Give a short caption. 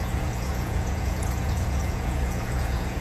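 Steady trickle and bubbling of aquarium water, with a low, even hum from the tank's running equipment.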